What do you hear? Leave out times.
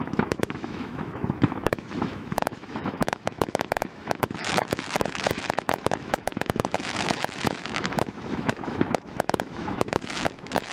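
Fireworks display.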